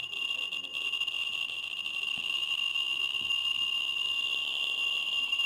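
Ludlum 12 rate meter's audio speaker sounding for a CDV-700 Geiger probe held on a hot caesium-137 particle: at some 32,000 counts per minute the clicks merge into a steady high-pitched whine, growing slightly louder. With the beta window closed, this is gamma radiation of roughly 50 to 60 milliroentgen per hour.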